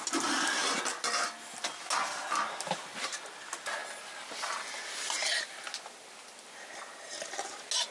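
Metal spoon scraping the inside of a steel wok and clinking against it and against steel plates while rice is scooped out and served. Irregular scrapes and clinks, with sharper knocks about one and a half seconds in and again near the end.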